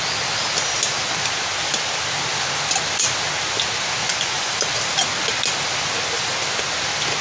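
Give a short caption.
About ten sharp, irregular clicks and taps of hands working at a small metal camp stove.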